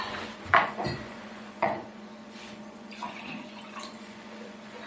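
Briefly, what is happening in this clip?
Wine poured from a glass bottle into a wine glass, among several sharp knocks and clinks of bottle and glasses on a wooden table.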